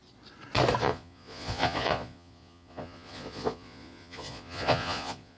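Handling noise from a Gambler cigarette-injector machine as its rubber bottom cover is fitted back on: a few scattered clicks and knocks with light rubbing between them.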